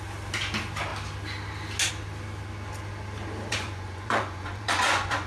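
A few light knocks and clicks of stainless-steel mixing bowls as a wet egg-and-milk mixture is tipped onto flour, the loudest about four and a half seconds in, over a steady low hum.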